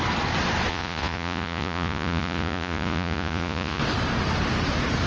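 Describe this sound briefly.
Downtown street traffic on wet pavement: a steady wash of tyre and engine noise.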